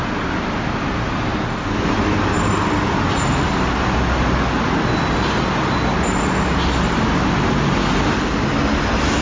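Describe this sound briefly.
Diesel city bus engine running while it pulls up and stands at the stop, over steady traffic noise. Several short hisses of compressed air come from the bus's air brakes.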